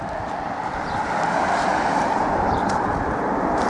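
A car going by on the road, its noise growing louder over the first two seconds or so and then holding steady.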